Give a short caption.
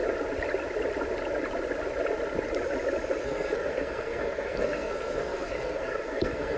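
Muffled underwater noise picked up through a GoPro Hero4's waterproof housing.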